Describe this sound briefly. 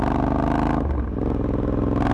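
Royal Enfield Continental GT 650's 648 cc parallel-twin engine running steady.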